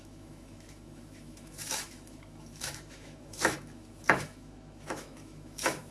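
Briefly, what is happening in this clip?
Kitchen knife finely chopping fresh parsley, mint and dill on a wooden cutting board: about seven separate, unevenly spaced strokes of the blade on the wood.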